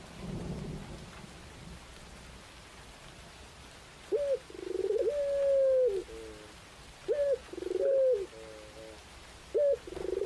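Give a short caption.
Ringneck dove (puter) cooing in repeated arched phrases, each rising and falling, over steady rain.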